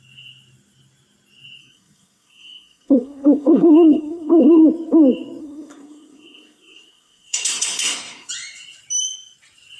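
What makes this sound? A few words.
owl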